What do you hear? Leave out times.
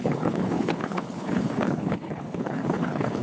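Strong wind buffeting the microphone, over large storm waves breaking and splashing against a concrete lakefront seawall.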